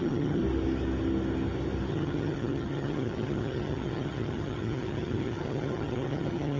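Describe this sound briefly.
Airliner engines heard from inside the cabin as the plane taxis before takeoff: a steady drone with a low hum.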